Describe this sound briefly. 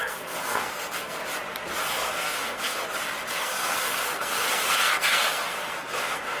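A hand stroking a paper towel over sanded body filler: a soft, dry rubbing that swells and fades.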